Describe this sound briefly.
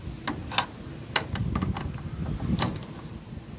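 Sharp metallic clicks, one or two at a time at irregular intervals, from a Würth ratcheting torque wrench and its socket being fitted and worked on a solar inverter's power terminal bolts during a 25 Nm torque check, over a low rumble.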